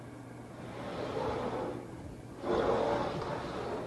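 Carpet-covered cabinet of a Peavey 300 Series Monitor amplifier head scraping on a table as it is turned around by hand: two soft scraping sounds of about a second each, over a steady low hum.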